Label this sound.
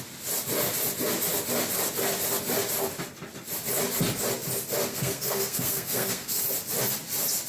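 hand saw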